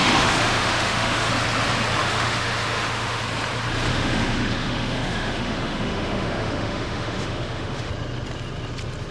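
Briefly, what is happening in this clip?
Toyota Hilux driving along a rough dirt track.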